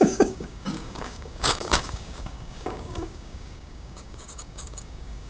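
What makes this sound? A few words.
pencil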